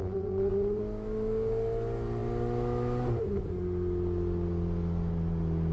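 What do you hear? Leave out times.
Ferrari 488 Spider's twin-turbocharged V8 pulling hard under acceleration.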